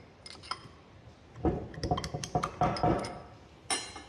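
Steel hand tools and parts clinking and clattering on a workbench. A few light clicks come first, then a run of knocks and rattles about one and a half seconds in, then two sharp metallic clinks near the end that ring briefly.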